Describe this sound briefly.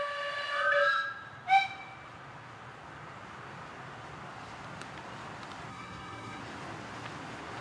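Miniature-railway steam locomotive whistle.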